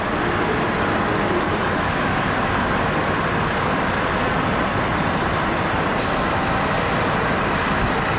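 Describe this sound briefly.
Diesel engine of a 2001 Seagrave rearmount ladder truck idling steadily.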